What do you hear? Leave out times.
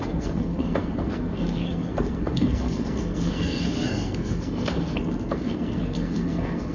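Hand mixing rice with egg and chicken curry on a steel plate and eating it: soft squishing of the rice and gravy, scattered small clicks and taps, and chewing, over a steady low hum.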